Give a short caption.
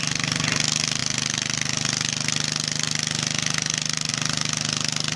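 Cub Cadet lawn tractor engine running steadily under load while pulling a weight-transfer sled.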